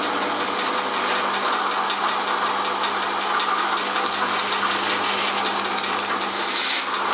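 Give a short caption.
Bench drill press running with a hole saw boring a round hole through a wooden board, a steady motor hum under the cutting.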